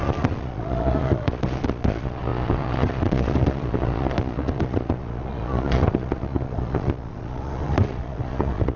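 Large fireworks display: aerial shells bursting in a rapid, continuous run of bangs and crackle over a steady low rumble.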